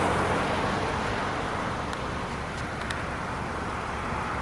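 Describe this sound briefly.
Road traffic: cars passing one after another.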